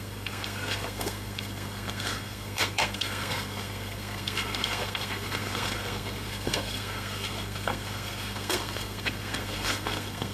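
Leather welding jacket being buttoned up by hand: faint rustling of the stiff leather and a few sharp clicks from the fastening, two close together about three seconds in and one more near nine seconds, over a steady low hum.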